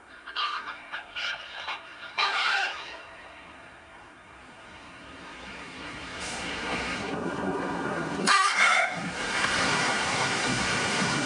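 French electric commuter train sounding its horn: a quick string of short toots, then a longer blast. The rail noise then builds as the train comes close, and a second horn blast, dropping in pitch, sounds as it passes, followed by loud wheel and rail noise.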